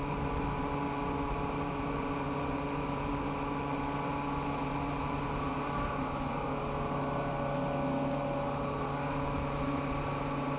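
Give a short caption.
Air compressor running steadily, its electric motor and cooling fan giving an even, loud hum with a strong low tone.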